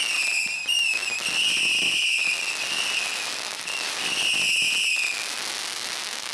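Whistling firework barrage going off: a run of shrill whistles, each about a second long and wavering slightly in pitch, over crackling and sharp pops. The whistles stop about two thirds of the way through, leaving a fading hiss.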